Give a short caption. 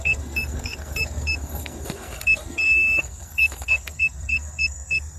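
iSinwheel S9 Max electric scooter's buzzer beeping while the scooter is rebooted after cutting out.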